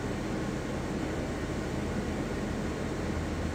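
Bus interior noise: a steady low rumble and hum of the bus running, with one brief hiss just after the start.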